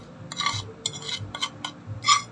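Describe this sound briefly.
A metal spoon scraping and clinking against a nonstick frying pan and a ceramic dish while an oily fried mixture is scraped out.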